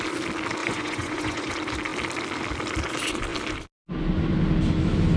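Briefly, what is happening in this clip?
Chicken and coconut-milk soup bubbling steadily at a boil in a pot on the stove.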